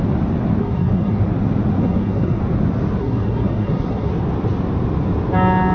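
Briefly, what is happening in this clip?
Steady noise inside a Montreal Metro train car.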